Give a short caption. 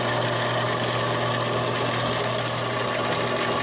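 Central Machinery 7x12 benchtop mini lathe running steadily: a motor and gear-train hum that starts abruptly, while the tool on the compound rest turns a taper on a steel rod.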